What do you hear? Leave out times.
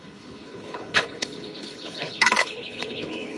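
Steel bricklaying trowel scraping and clinking against mortar and concrete blocks, about six sharp strokes spread irregularly.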